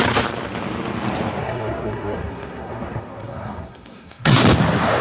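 Two sudden loud booms, one at the start and another about four and a half seconds in, each rumbling away slowly over a few seconds.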